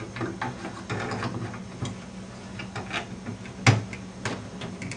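Pentium III SECC processor cartridge being worked into its Slot 1 plastic retention shroud: scattered light plastic clicks and taps, with one sharper click a little before four seconds in.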